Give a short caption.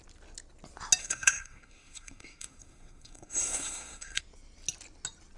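Eating sounds: forks clinking and scraping on plates many times, with several short bursts of crunchy chewing.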